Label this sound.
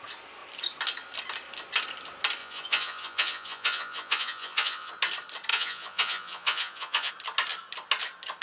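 hydraulic press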